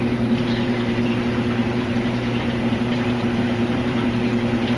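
Steady low hum of reef aquarium pumps, with a constant wash of circulating, bubbling water.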